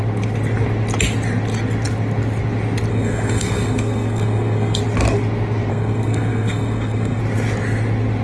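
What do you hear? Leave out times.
A fork clinking and scraping on a ceramic dinner plate while cutting and picking up pot roast, with a handful of sharp clinks, two of them louder than the rest; soft squishy chewing and eating sounds between, over a steady low hum.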